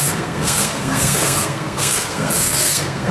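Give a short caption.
Automatic bagging machinery running.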